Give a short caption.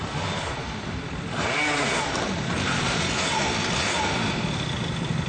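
Honda Dio scooter engine riding up and pulling to a stop.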